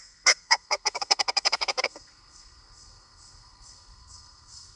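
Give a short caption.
Bayou Legacy Harvester squirrel call blown by mouth, imitating squirrel barking to get a reaction from a squirrel.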